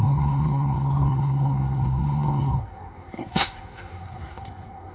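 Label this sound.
dog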